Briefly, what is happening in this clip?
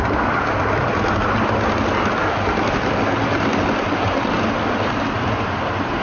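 7mm-scale model train running past on its track: a continuous rumble with a low hum and many small clicks from the wheels on the rails.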